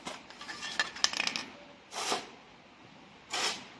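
Two short hisses of WD-40 aerosol sprayed through its straw onto seized bolts to free them up, after a second and a half of light metallic clicks and clinks.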